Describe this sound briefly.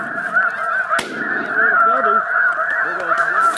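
A large flock of snow geese calling in a dense, continuous chorus of honks.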